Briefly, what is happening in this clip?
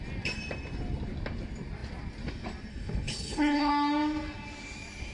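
LHB passenger coaches of an Indian Railways express rolling past on departure: a steady rumble.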